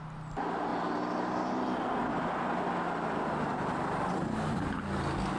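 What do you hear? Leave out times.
Mercedes-AMG GT S twin-turbo V8 accelerating hard along a road. Its engine note climbs in pitch again and again as it pulls through the gears, over a montage of passes that cuts off suddenly a few times.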